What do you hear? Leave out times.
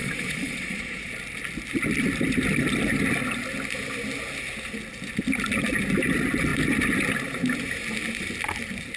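Scuba regulator breathing heard underwater through a GoPro's housing.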